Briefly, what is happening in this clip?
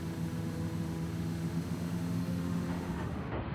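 Fordson Super Dexta's three-cylinder diesel engine running steadily under load while it drives a JF MS5 side-mounted combine harvester.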